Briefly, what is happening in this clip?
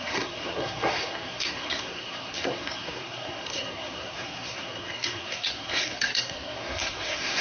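Eating sounds: wooden chopsticks clicking and tapping against a bowl, with chewing and biting of braised fish and rice, many short sharp clicks at uneven intervals.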